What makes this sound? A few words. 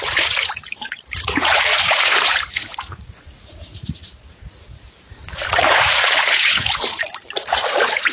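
water splashing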